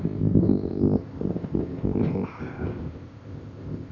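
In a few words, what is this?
wind noise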